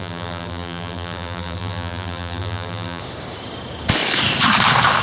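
Insects chirping in a regular rhythm, then a single sharp, loud muzzleloader shot about four seconds in, followed by a ragged, noisy tail lasting more than a second.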